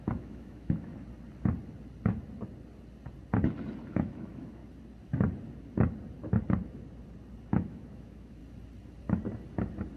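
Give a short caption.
Distant aerial fireworks shells bursting.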